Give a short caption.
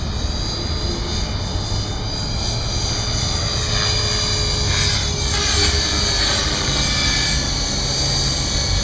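Align T-Rex 450 Pro electric RC helicopter in flight.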